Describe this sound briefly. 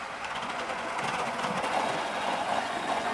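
Live-steam miniature New Haven Class I-1 Pacific steam locomotive running by, a steady hiss of steam exhaust and wheels clicking on the rails.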